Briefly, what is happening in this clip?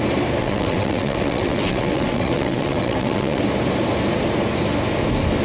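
Hugger ceiling fan running steadily: a constant rumbling whoosh from the spinning blades and motor, with a faint thin high whine.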